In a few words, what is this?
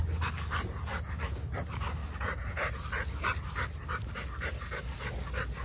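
dog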